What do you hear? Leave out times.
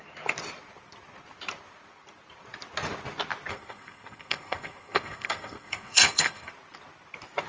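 Scattered light clicks and taps of spoons against plates and bowls during a shared meal, irregular and faint.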